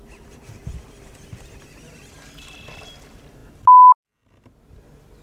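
A short, loud, single-pitch censor bleep about three and a half seconds in, edited in over a word and cut straight into dead silence. Before it there is only faint low background with a few light knocks.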